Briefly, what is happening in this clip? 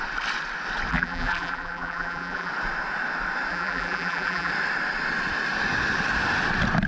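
Surf and choppy sea water washing steadily around a wading angler.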